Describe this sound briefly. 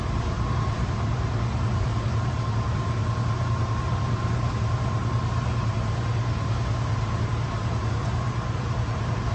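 Volvo B9TL double-decker bus running, heard from inside the bus.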